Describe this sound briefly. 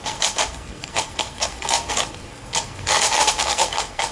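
Plastic layers of a large multi-layer speedcube being turned at speed.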